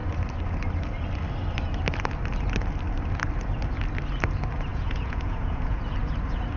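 Light raindrops tapping irregularly on the hood and shoulders of a plastic rain poncho, single drops a few times a second, over a steady low rumble.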